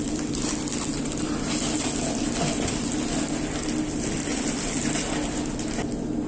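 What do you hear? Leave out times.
Soft rustling of paper towels handled with plastic-gloved hands.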